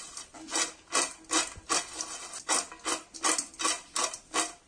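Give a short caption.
Fried french fries tossed in a stainless steel bowl, the bowl shaken back and forth so the fries slide and rattle against the steel.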